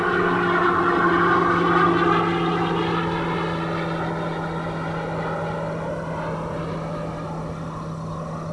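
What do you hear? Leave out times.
Electric RC P-47 model airplane flying past, its 24x12 propeller driven by a Rimfire 65cc-class electric motor.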